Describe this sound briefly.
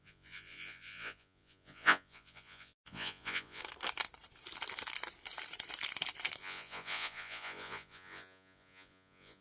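A blind-box toy's packaging being torn open and handled: cardboard and plastic wrappers tearing and crinkling in bursts.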